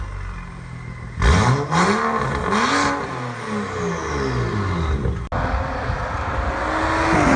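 BMW 335i xDrive's turbocharged inline-six through an Armytrix valved exhaust. It settles near idle, then gives two sharp throttle blips, each rising and falling, about one and a half seconds in. After that the car accelerates hard past, the engine pitch climbing, then dropping abruptly near the end and carrying on lower.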